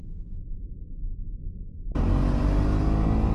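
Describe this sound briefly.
KTM Duke 390 Gen 3 single-cylinder motorcycle engine running hard at highway speed under wind rush, its note rising and falling slowly.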